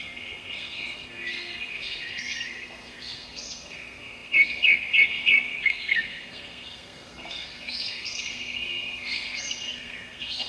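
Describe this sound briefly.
Birds chirping.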